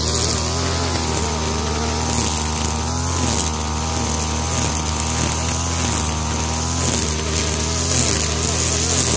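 STIHL FR3001 backpack brushcutter's two-stroke engine running at high speed while its nylon trimmer line cuts tall grass. The pitch wavers slightly as the load changes.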